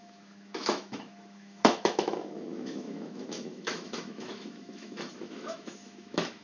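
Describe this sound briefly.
A golf putter knocking and tapping irregularly on a wooden floor and against wooden furniture, some knocks sharp and loud.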